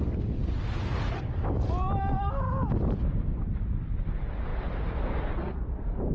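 Wind rushing over a moving camera's microphone, mixed with snowboards sliding and scraping on groomed snow. A voice gives two short shouts, about one and a half seconds in and again near the end.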